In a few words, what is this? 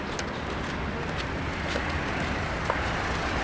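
traffic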